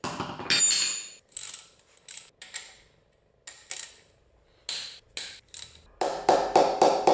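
Hand ratchet wrench clicking as it loosens the connecting-rod cap nuts on a small-block Chevy engine during teardown, in short runs with pauses, then a fast steady run of about five clicks a second near the end. A louder metal clank comes about a second in.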